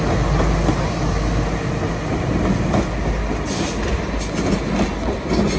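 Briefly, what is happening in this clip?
A train running through the station: a steady low rumble.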